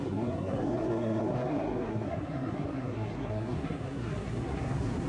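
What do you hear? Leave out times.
Street traffic: cars and a van passing close by.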